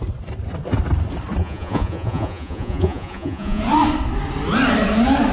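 Wind and sea noise on a fishing boat with scattered clicks. Then, about three and a half seconds in, an FPV racing drone's motors start whining, the pitch sweeping up and down as the throttle changes.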